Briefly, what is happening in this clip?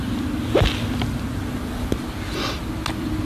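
Golf bunker shot.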